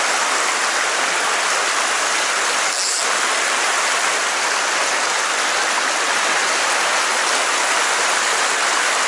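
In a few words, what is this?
stream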